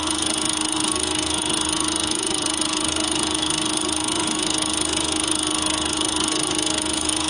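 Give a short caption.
Super 8 film projector running: a steady, unchanging mechanical whir and hum.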